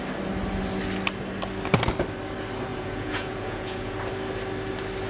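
Scattered light clicks and taps of dishes and utensils being handled, a small cluster about one and a half seconds in, over a steady low hum.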